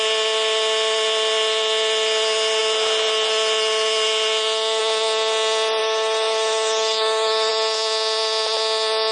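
Cub Cadet 760 ES 33-inch walk-behind mower running steadily while mowing, a constant hum that holds one pitch throughout.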